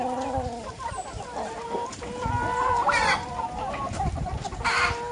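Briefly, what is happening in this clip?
A flock of free-range chickens clucking and calling continuously as they crowd around to feed, with a few louder calls standing out.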